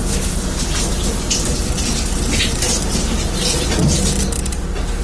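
Steady room background noise with a faint hum, and two soft knocks near the end.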